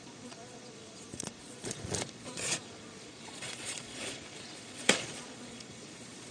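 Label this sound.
rustling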